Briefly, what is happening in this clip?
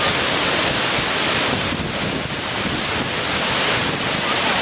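Waterfall cascading over rock ledges.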